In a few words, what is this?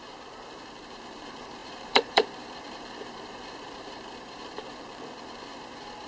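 click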